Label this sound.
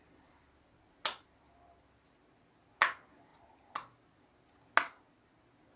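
pop it toy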